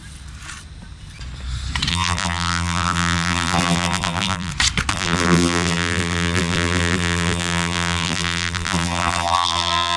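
Skateboard wheels rolling fast over paving stones, with a few sharp clacks of the board popping and landing. A person shouts near the end.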